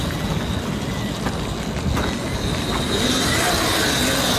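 Electric motorbike's motor giving a thin, steady high whine over tyre and road noise, growing louder about three seconds in as the bike comes close in a wheelie.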